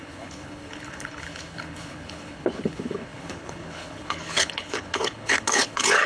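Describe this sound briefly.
A spoon stirring and scraping chili-garlic dipping sauce in a wooden mortar.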